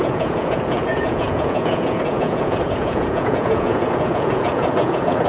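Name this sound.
train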